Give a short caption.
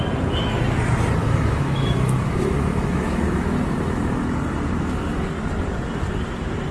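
Road traffic on a busy city street: a steady rumble of passing vehicles.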